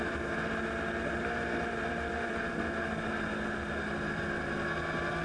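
Aprilia Tuono V4 1100 Factory's V4 engine running at high, fairly steady revs as the bike is ridden through fast corners, with wind rushing over the microphone.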